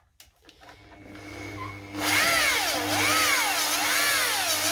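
Rotary polisher with a foam pad, running at about 1200 rpm against a plastic headlight lens with polishing paste. It spins up about a second in and gets louder about two seconds in as the pad works the lens, with its whine rising and falling roughly once a second.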